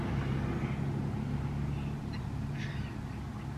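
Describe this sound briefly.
Cars passing on a street.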